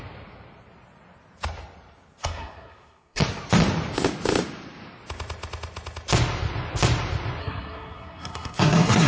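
Fireworks exploding: separate sharp bangs, each trailing off, a stretch of rapid crackling about halfway through, and a dense run of bursts near the end.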